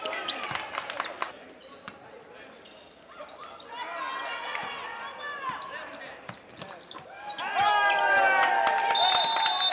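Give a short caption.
Live basketball game sound in an echoing gym: a basketball bouncing on the hardwood court, with players and onlookers shouting and calling out throughout.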